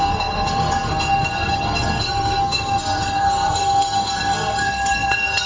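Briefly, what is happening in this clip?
Locomotive running as it rolls slowly along the track, a steady rumble with a steady high whine held throughout.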